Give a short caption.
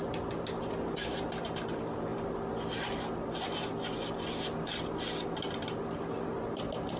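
Cake flour being sifted through a fine metal mesh sieve into a glass bowl: a dry, crackly rasp as the sieve is shaken and the flour rubbed through the mesh by hand.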